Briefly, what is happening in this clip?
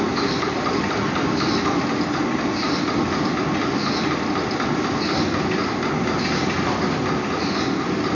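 WEKTOR BT-60 briquetting machine running, pressing cereal straw into a continuous briquette rod.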